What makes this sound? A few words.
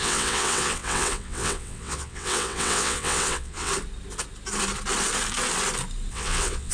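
drum carder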